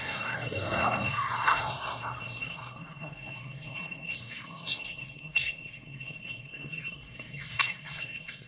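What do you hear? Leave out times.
Insects calling in two steady high tones.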